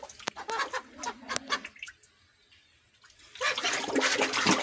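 Domestic ducks bathing and splashing in shallow water, with quacking. The splashing is intermittent at first, goes quiet for a moment, then turns into a burst of vigorous splashing about three and a half seconds in.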